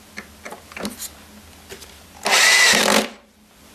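A drill driver running in one short burst of just under a second, driving a screw to fix a castor plate, about two seconds in. It follows a few light clicks of handling.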